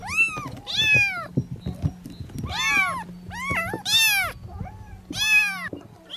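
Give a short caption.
Kittens meowing over and over, short high mews that rise and fall.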